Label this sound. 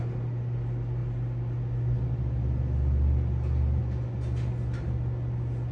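aquarium pump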